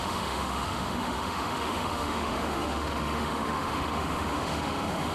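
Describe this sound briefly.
City street traffic, a steady low engine rumble from nearby cars, heard from a moving bicycle.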